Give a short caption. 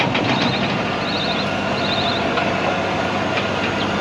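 Electric mechanical bar screen running.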